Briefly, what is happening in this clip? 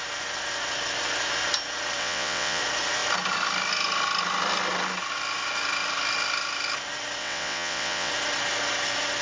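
Wood lathe spinning a wooden pen blank while a skew chisel cuts along it with a steady scraping hiss over the lathe's motor hum.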